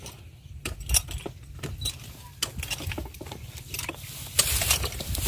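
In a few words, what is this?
climbing gear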